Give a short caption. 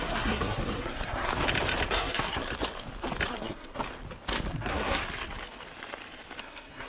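Fast downhill ride over rough ground: wind buffeting the microphone in uneven gusts, with rattling and knocking from the bumps of the trail.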